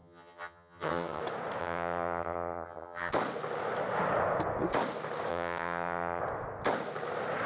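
AR-15-style rifle fired four times, about two seconds apart, each shot followed by a long echo. The sound cuts off abruptly near the end.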